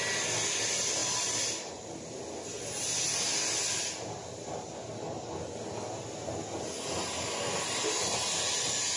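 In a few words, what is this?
spray can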